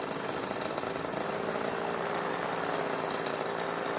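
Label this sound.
paramotor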